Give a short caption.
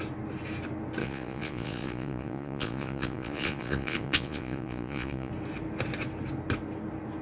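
Hands working on the parts inside an opened laptop: scattered small clicks and scrapes.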